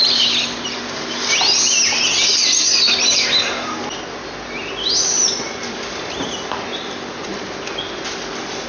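Wild birds calling in clusters of quick, high, sweeping notes, busiest about one and a half to two and a half seconds in and sparser afterwards.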